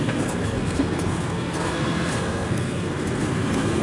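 Steady rumble of nearby motor traffic, with a low engine hum.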